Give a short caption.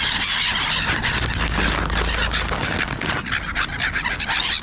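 A flock of gulls calling in a dense, overlapping chorus of short high cries, with a flurry of wingbeats as they take off and land.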